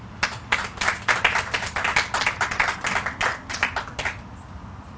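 A small audience clapping in a short round of separate hand claps, dying out about four seconds in.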